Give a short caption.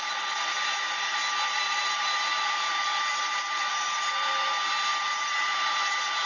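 CNC router spindle running steadily with a high whine over a hiss as a 1/8-inch ball-nose bit makes the 3D finishing pass over a walnut blank, carving the hollow of a leaf-shaped bowl.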